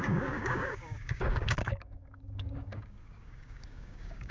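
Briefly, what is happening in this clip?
Water splashing as a gaffed albacore tuna thrashes at the surface beside the boat.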